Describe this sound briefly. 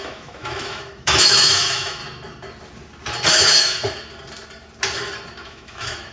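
Steel frame parts of a kitchen storage cart scraping and rattling in a series of short bursts as they are handled during assembly.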